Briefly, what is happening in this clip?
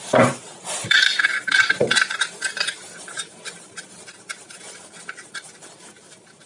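Plywood jig parts and a threaded steel bolt being handled and fitted together on a wooden workbench.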